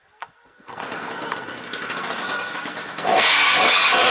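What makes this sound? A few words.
chainsaw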